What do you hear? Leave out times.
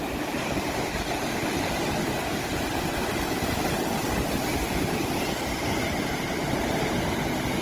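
Sea surf breaking and washing over shoreline boulders.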